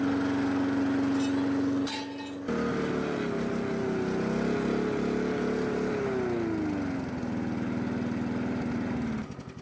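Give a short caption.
Walk-behind rotary lawn mower's small single-cylinder engine starting up and running at a steady speed.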